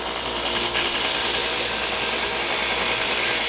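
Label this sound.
belt grinder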